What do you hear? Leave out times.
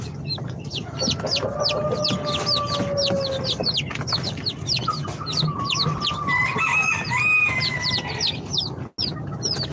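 Day-old Brahma, dwarf Cochin, Sultan and İspenç chicks peeping nonstop, a dense overlapping stream of rapid high falling peeps. A few longer, lower calls sound behind them at intervals.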